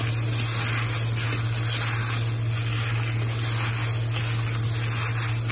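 Soft, irregular squishing and rustling as a hand in a thin plastic glove kneads minced beef and chopped onion in a plastic bowl, over a steady low hum.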